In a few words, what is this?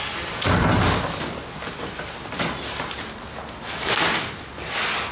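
slam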